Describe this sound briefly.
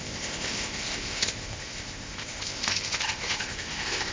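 Wire shopping cart with a coin lock being pulled out of a row of nested carts: a few scattered metal clinks and rattles over steady background noise.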